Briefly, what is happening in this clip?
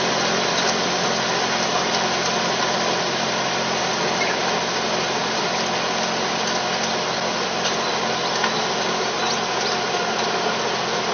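Tractor engine running steadily while it pulls a 3 m Kobashi drive harrow through a flooded rice paddy, puddling the soil. The sound slowly fades as the tractor moves away.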